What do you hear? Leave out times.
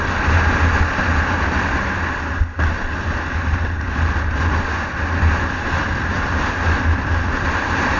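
Wind buffeting the action-camera microphone over the steady scrape of a rider sliding downhill on packed snow.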